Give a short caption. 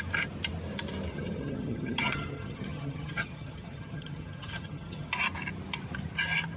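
Steel scraper and pick scraping blistered paint off a metal saw blade guard: irregular scrapes and sharp metal-on-metal clicks as the coating lifts, over a low steady hum.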